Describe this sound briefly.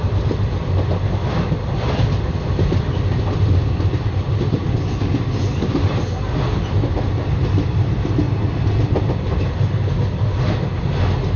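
Passenger express train running at speed across a river bridge, heard through an open coach window.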